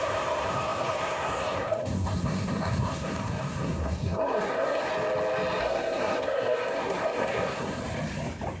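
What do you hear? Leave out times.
Freight cars rolling past with steady wheel rumble and clatter on the rails.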